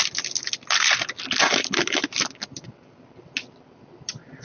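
Hockey card pack wrapper being torn open and crinkled: a rapid run of crackling for about two and a half seconds, then a few faint clicks as the cards are handled.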